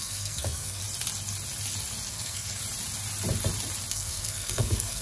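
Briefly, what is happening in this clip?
Sliced shallots sizzling steadily in hot oil in a non-stick wok, stirred with a silicone spatula that gives a few light scrapes and knocks against the pan.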